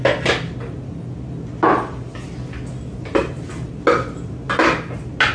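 Kitchen clatter from emptying ground turkey out of a plastic food processor bowl into a stainless steel mixing bowl: a wooden spoon and the processor bowl knocking, about seven sharp knocks, the loudest about two seconds in.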